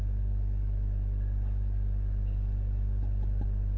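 Steady low hum with a faint hiss above it, holding the same level throughout.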